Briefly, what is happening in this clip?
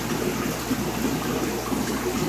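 Steady running, splashing water of an aquarium's circulation, with a low steady hum underneath.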